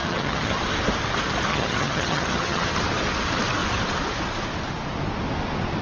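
Running water of a mountain stream, a steady rush.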